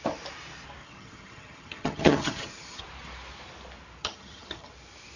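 Handling noise as a small paint roller is picked up and brought to the tabletop: a few light clicks and knocks, with a short sharp clatter about two seconds in.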